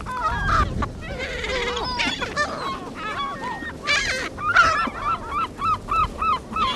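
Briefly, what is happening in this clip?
A flock of gulls calling over and over: harsh, repeated squawks.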